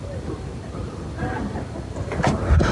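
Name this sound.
silence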